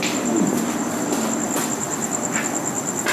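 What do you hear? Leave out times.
Crickets chirping in a steady, high-pitched trill, with a few faint clicks.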